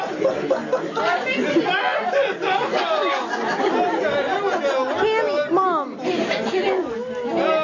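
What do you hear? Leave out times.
A room full of people talking over one another.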